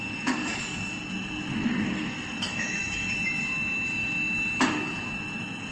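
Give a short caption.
CNC roll bending machine running as it rolls an aluminium profile into an elliptical curve: a steady high whine from the drive over a low hum, with four sharp clicks from the strip and rollers.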